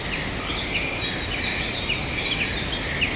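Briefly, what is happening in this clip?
Many small birds chirping and singing together over a steady background hiss.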